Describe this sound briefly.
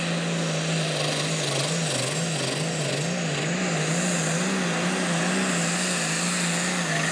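International 1066 pulling tractor's turbocharged diesel engine running at full power under the load of the sled.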